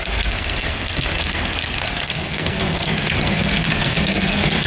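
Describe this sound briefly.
Light rain falling, a steady hiss dotted with many sharp ticks of individual drops close by.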